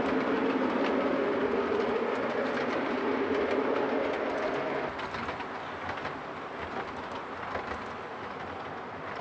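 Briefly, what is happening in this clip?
O gauge model train passing.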